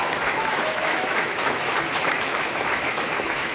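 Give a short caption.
Audience clapping, gradually dying away.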